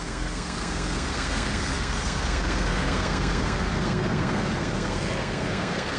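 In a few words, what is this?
subway train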